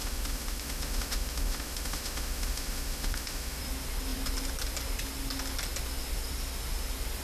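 Typing on a computer keyboard: an irregular run of quiet key clicks that thins out near the end, over a steady low hum.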